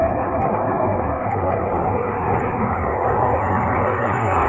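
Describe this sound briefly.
KTX-Sancheon high-speed train approaching through a tunnel: a rushing rumble with no distinct tone, growing steadily louder as it nears the tunnel mouth.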